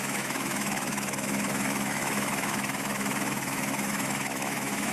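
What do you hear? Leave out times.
Airbus AS350 AStar helicopter running on the pad, its turbine and main rotor making a steady hum.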